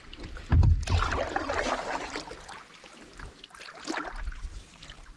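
Paddle strokes from an open canoe: water rushing and splashing as the blade pulls through, twice, with a sharp knock about half a second in, the loudest sound.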